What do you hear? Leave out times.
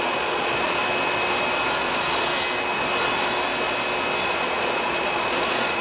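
Jobsite table saw running at full speed with a steady whine, its blade rasping irregularly against a wooden dowel turned by hand in a jig over the blade, shaving it down to size.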